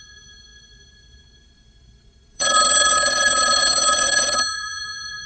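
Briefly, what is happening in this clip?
Telephone ringing.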